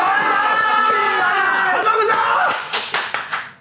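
Several men cheering and shouting in long, held calls, greeting a wrestler's ring introduction. A handful of hand claps follow about three seconds in, and the sound fades out just before the end.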